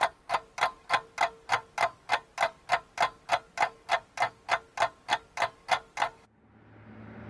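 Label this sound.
clock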